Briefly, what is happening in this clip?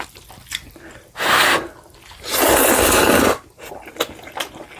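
Close-up eating of jjapaghetti black-bean noodles with wooden chopsticks from porcelain bowls: steady chewing with small clicks and taps.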